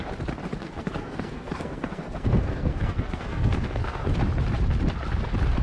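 Wind buffeting the microphone of a runner's camera in a low, irregular rumble that grows stronger about two seconds in, over the runner's steady footfalls on wet road.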